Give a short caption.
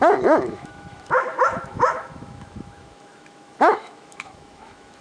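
Large shepherd dog barking in short bouts.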